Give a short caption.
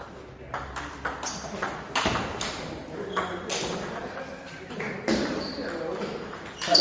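Table tennis rally: the ball clicks sharply off rackets and table in a quick, irregular series of hits.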